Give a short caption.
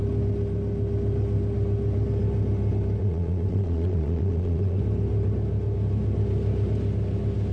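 New Holland TR88 combine running while harvesting corn, heard from the cab: a loud, steady machine drone with a steady hum.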